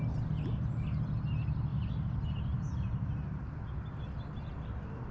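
Small songbirds chirping and warbling in short notes over a steady low rumble.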